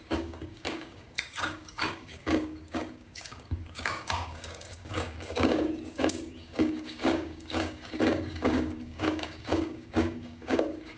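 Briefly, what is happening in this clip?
Hard clear ice being bitten and chewed.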